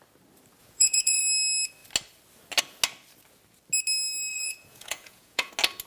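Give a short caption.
An impact wrench runs the lug nuts down in about a dozen short bursts.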